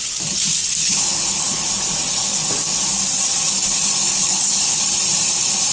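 Kitchen faucet running steadily into a sink as hands are washed under the stream.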